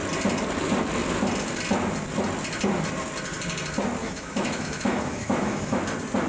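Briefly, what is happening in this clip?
Forage chopper running and chopping green fodder stalks as they are fed into its hopper.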